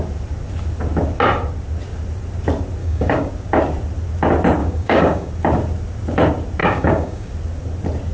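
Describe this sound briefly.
Heavy wooden pestle mashing boiled carrots in an earthenware bowl.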